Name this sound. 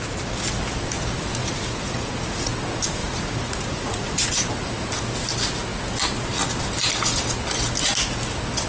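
paper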